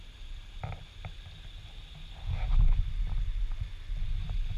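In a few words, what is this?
footsteps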